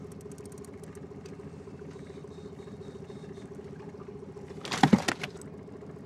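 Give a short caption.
Boat outboard motor running steadily while a fish is reeled in and landed.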